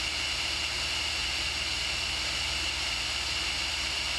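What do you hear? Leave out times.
Steady running of the aircraft carrying the camera, heard from on board: a constant high whine over a low hum, with no change in pitch or level.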